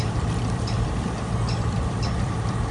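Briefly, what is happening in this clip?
Water sloshing and trickling around a person wading waist-deep and working a hand net through the water, over a steady low hum, with scattered faint ticks.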